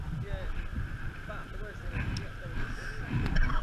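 Wind buffeting the camera's microphone, a low rumble, with faint voices in the background and a couple of knocks near the end.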